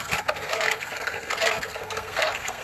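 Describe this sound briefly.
Wooden spoon stirring liquid in an earthenware pot: repeated sloshing and scraping strokes, with a steady droning tone underneath.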